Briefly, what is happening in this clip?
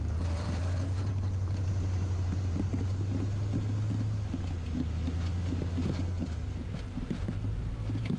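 Rock crawler's engine running steadily under load as it climbs a rock ledge.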